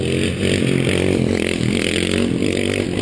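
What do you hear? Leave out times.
Supermoto motorcycle accelerating hard away in a wheelie, its single-cylinder engine revving up in several rising sweeps.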